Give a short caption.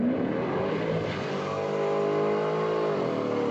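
Chevrolet Corvette V8 revving hard during a burnout donut, rear tyres spinning.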